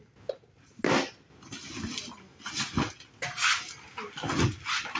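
Rummaging through a backpack full of paper and folders: irregular rustling and scraping, with a sharp knock about a second in.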